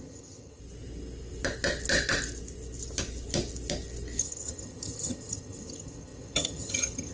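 Table knife cutting a slice of quiche on a ceramic plate, clicking and clinking against the plate and the crisp rice crust. The clicks come in a quick cluster about one and a half seconds in, then a few more, then one near the end.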